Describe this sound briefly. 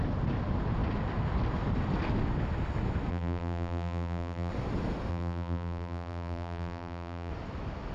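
Wind buffeting the microphone of an action camera mounted on the outside of a moving vehicle, over a steady rush of road and engine noise.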